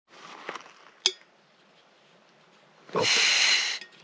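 A single sharp click, then near the end about a second of steady hissing: unlit gas escaping from the burner of a Jetboil Flash backpacking stove as its fuel valve is opened.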